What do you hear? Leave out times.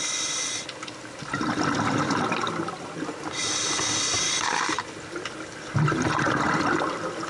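Scuba regulator breathing underwater: a hissing inhale through the demand valve.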